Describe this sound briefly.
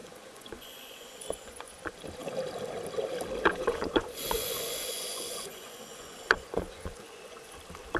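Scuba regulator heard underwater.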